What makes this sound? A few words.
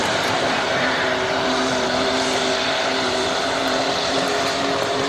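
tractor engine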